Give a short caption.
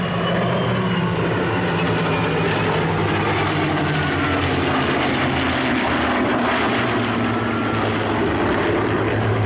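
An F-35A Lightning II jet and three P-51 Mustangs flying past together, their engines making a loud, steady drone.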